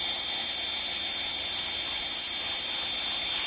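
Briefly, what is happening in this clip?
A pressure washer's jet blasts grime off a stone fountain basin: a loud, steady hiss of spray with the machine's steady running hum underneath.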